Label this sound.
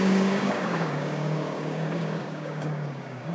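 car engine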